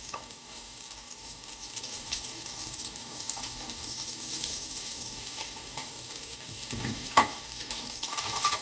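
Sausages and diced potatoes with peppers sizzling and crackling steadily in frying pans, with a single sharp knock, like a utensil or pan on the stove, about seven seconds in.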